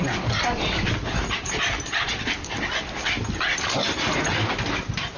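West Highland white terriers whining and yipping in excitement as they wait to greet someone, among irregular knocks and scuffles.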